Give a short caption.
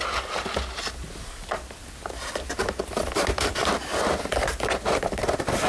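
Headphones and their coiled cable handled and lifted out of a moulded paper-pulp tray.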